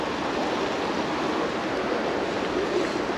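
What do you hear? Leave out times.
Fast-flowing river water rushing past close by, a steady unbroken rush.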